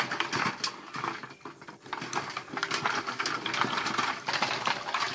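Water splashing and sloshing in a stainless steel bowl as hands scrub large sea snail shells, the hard shells clacking against one another and the bowl in a quick, irregular run of knocks.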